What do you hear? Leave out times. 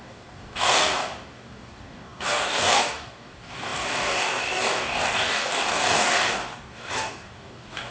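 Small robot car's electric gear motors whirring as it drives across a hardwood floor, in a series of starts and stops.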